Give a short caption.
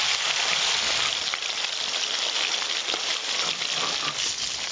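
Silver carp steaks sizzling steadily as they fry in hot mustard oil in a metal karai (wok).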